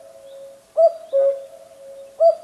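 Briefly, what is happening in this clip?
Common cuckoo calling its two-note "cuck-oo".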